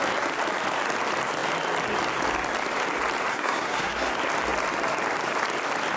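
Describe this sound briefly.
Concert audience applauding steadily, with a few short cheers.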